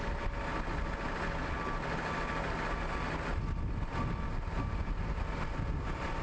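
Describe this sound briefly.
A 2004 Freightliner FL80's Cummins ISC six-cylinder diesel running steadily while it powers the Prentice grapple's hydraulics as the boom swings, with a steady high whine over the engine rumble.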